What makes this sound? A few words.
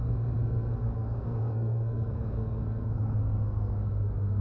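motorcycle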